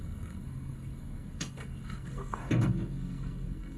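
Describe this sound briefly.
Handling clicks and a thump as a rotary DC isolator switch beside a solar inverter is turned off.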